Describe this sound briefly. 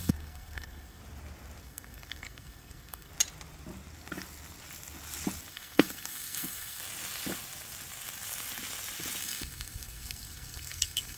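Chopped greens sizzling as they fry in oil in a large black metal wok, with a metal ladle repeatedly scraping and clinking against the pan as they are stirred.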